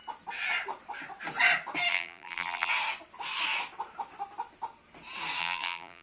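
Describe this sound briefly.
Domestic chickens clucking and squawking in quick, repeated calls while they are handled in plastic crates.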